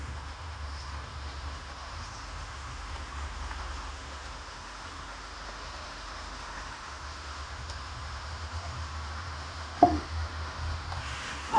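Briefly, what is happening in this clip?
Instant noodles and vegetables sizzling in a nonstick wok over a gas flame, stirred and tossed with a spatula.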